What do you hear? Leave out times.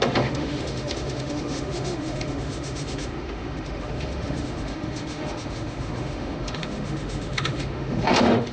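Brush scrubbing small steel pistol parts in a tub of soapy water, with water dripping and splashing.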